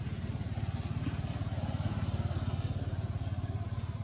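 An engine running with a low, rapidly pulsing rumble, growing louder toward the middle and easing off near the end.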